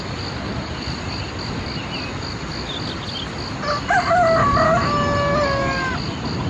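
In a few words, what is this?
rooster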